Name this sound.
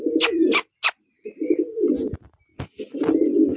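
pigeon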